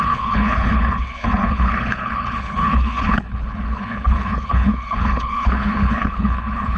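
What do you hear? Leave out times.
Small electric drive motors of a PVC-framed competition robot running with a steady whine over a low rumble, with scattered knocks from the frame as it drives, heard from a camera mounted on the robot.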